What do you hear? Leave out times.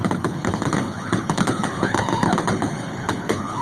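Fireworks finale.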